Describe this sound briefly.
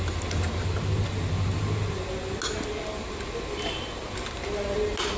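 Metal spoon and fork clinking and scraping against a plate while eating.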